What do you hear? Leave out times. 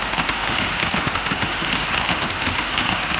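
HO-scale model freight train running over a model truss bridge on KATO Unitrack, its wheels making a rapid, dense clicking patter over the rail joints.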